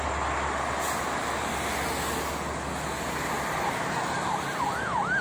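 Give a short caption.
Steady highway traffic from trucks and cars passing on a multi-lane toll road.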